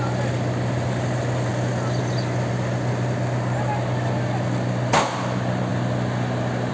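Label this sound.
vehicle horn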